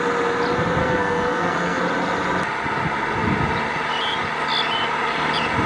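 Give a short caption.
Kubota M6040SU tractor's diesel engine running steadily under load as it pulls a rotary cultivator through flooded paddy mud.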